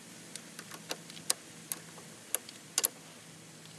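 Hand tools working on a car battery terminal: a wrench and ratchet give about eight sharp metallic clicks, spaced unevenly, two of them close together about three seconds in. A faint steady low hum runs underneath.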